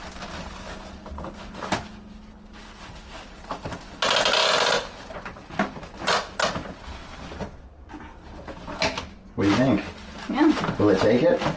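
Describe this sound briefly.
A compostable liner bag rustling as it is fitted into a composting toilet's plastic bin.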